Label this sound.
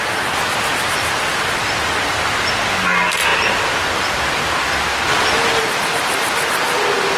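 camera shutter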